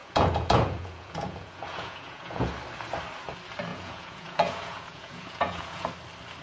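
Boiled macaroni tipped from a colander into a steel pan of frying vegetables, with two loud knocks about half a second in, then a wooden spatula stirring and scraping the pan with scattered clicks over a light sizzle.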